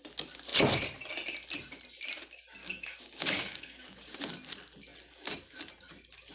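Thin aluminum fins of an air-conditioner coil crunching and crackling as a knife blade forces them down and off the copper tubing, with irregular scraping and a few louder crunches about 0.5, 3.5 and 5.5 seconds in.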